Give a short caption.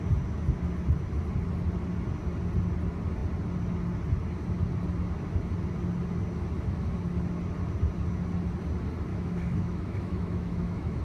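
Aircraft engines and taxi rumble heard from inside the passenger cabin. The rumble is steady, with a low hum and a faint high whine, and a few small knocks.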